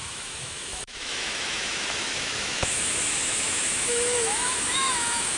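Steady rushing noise of falling water, jumping louder about half a second in. A high steady hiss joins about two and a half seconds in, and a few short whistled calls come around three and a half to four and a half seconds in.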